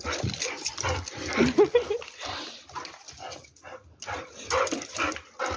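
Dogs, a young Portuguese Podengo and an older Boxer-Pointer cross, giving short whines and yips as they meet and play, over a busy run of quick clicks and scrapes.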